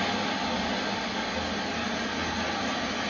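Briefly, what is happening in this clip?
Sony Trinitron television's speaker hissing with loud, steady static.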